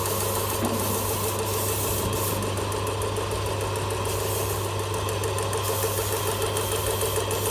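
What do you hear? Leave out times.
Portable piston air compressor running steadily, its motor and pump making a constant low hum with a fast, even knocking rhythm while it supplies air to a paint spray gun.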